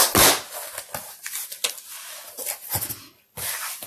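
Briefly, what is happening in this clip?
A package being torn open by hand.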